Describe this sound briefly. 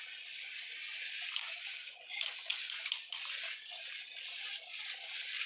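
Mini RC motorcycle running with a steady high whirring hiss from its motor and spinning gyro, broken by scattered sharp plastic clicks and taps as it tips and its wheel churns on the tile floor.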